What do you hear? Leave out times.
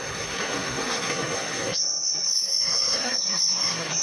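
A heavy generator being dragged on a cable through a snatch block: metal scraping.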